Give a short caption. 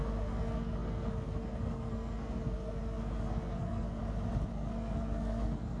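Kubota V3307 3.3 L four-cylinder turbo diesel of a Bobcat T630 skid steer running steadily with a constant hum.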